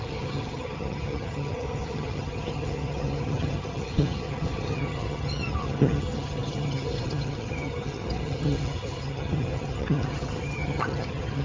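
Water from a handheld shower head running steadily into a plastic basin as a small kitten is rinsed. A few faint, short, high mews from the kitten and a few dull knocks come through the spray.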